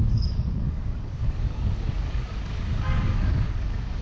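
Wind buffeting a body-mounted action camera's microphone as a bike rides through city traffic, a steady heavy low rumble with traffic noise under it. There is a brief high squeak about half a second in and a short pitched sound about three seconds in.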